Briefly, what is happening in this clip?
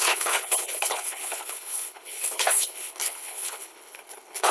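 Handling noise from a plastic model kit: scattered soft rustles and light clicks.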